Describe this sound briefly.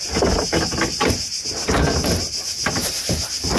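Hard plastic car trim clicking and knocking as the cover panel above the radiator and the front bumper are pressed and clipped into place.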